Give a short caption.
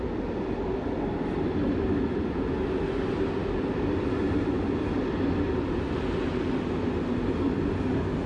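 Belgian Railways Class 96 (AM96) electric multiple unit running along the line, heard from inside the carriage: steady rolling noise with a constant low hum.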